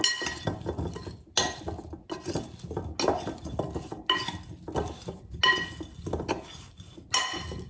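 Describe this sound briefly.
A metal spoon tossing fingerling potatoes in a glass mixing bowl.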